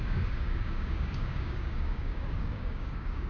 Kaifeng St., Taitung City - abandoned railroad tracks
Walking on abandoned railroad tracks, Currently pedestrian trails, Dogs barking, Bicycle Sound, People walking, Binaural recordings, Zoom H4n+ Soundman OKM II ( SoundMap2014016 -23)